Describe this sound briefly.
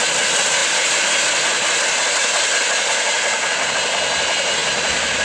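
Freight train wagons rolling past on the rails, a steady loud running noise from loaded tank cars.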